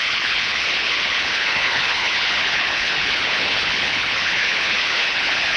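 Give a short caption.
A power tool driving a TCT rotary chisel mortar rake and raking out brick mortar joints, running loud and steady together with the hiss of its dust extraction.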